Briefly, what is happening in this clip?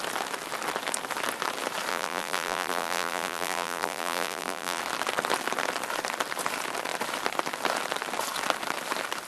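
Steady rain falling, a dense patter of many small drops striking surfaces with no pause.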